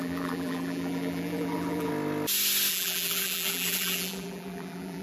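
Electric coffee machine's pump humming steadily, with a loud burst of steam hiss about two seconds in that lasts about two seconds.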